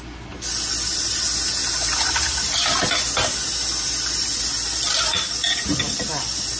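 Metal tongs and a spoon knocking against a stainless-steel mesh colander of shredded salt cod, a few sharp clinks around the middle and again a little later, over a steady hiss that comes on about half a second in.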